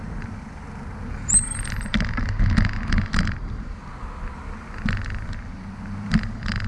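Bicycle rattling and clattering as it rolls over pavement and the joints and cracks of a concrete sidewalk, with a steady low rumble underneath. A brief high squeak comes about one and a half seconds in.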